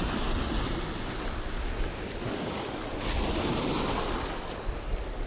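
Small shore waves breaking and washing up over a pebble beach, with a louder wash about three seconds in, and wind rumbling on the microphone.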